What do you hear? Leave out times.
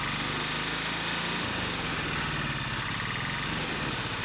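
Mahindra Alfa auto-rickshaw engine running loud and hard.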